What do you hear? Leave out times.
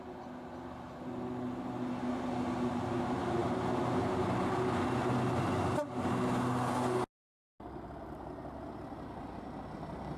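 Trains approaching through stations, the sound cutting abruptly from one to the next. First a diesel locomotive's engine runs steadily and grows louder as it nears.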